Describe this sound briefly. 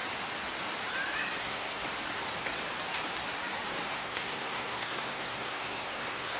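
Steady, high-pitched drone of insects holding two constant tones.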